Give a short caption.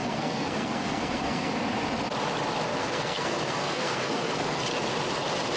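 Steady rushing of a high-pressure water jet gushing from a sheared fire hydrant.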